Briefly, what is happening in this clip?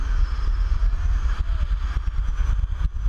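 Wind buffeting a helmet- or body-mounted action camera's microphone high in the air during a skydive: a loud, steady heavy rumble with a hiss on top.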